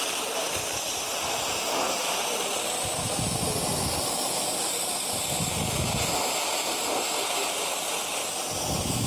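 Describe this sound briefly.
Dry ice blaster running at a low 30 PSI: a steady hiss of compressed air and dry ice pellets jetting from the nozzle onto a car's painted fender.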